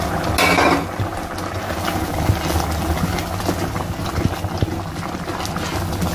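Chicken curry simmering in an aluminium pot while a wooden spatula stirs it, with a few small knocks of the spatula. A single brief loud clatter about half a second in.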